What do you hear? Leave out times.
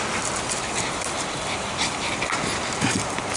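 Pit bull leaping at a springpole rope toy and landing: scattered sharp taps and thuds of its paws and the toy.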